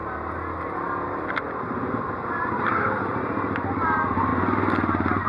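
Busy street traffic: motor vehicle and motorcycle engines running close by, steady throughout, with a few sharp clicks.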